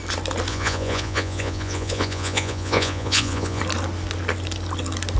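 A person chewing a mouthful of sausage with its casing close to the microphone: a run of soft, irregular clicks and mouth noises.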